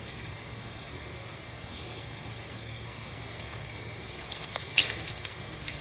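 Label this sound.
ambience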